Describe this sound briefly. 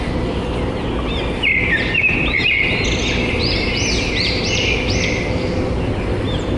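Small birds chirping in short repeated phrases over a quiet background.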